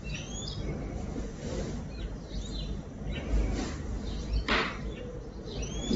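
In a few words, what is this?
bird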